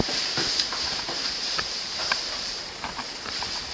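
Cardboard costume knocking and rustling as a person shimmies into it: scattered light taps and clicks, with a soft thud just after the start.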